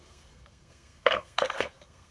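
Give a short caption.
A screwdriver backs out the screws of a scooter's plastic air filter housing, and the cover is worked loose and lifted off. The sound is irregular clicks, clinks and knocks of small metal screws and hard plastic, coming in clusters with short pauses between them.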